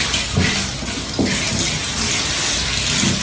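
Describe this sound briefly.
Handheld shower head spraying water over a dog in a shower stall.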